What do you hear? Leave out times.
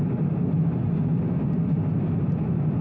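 Steady low rumble of a jet airliner's cabin in flight, even and unbroken.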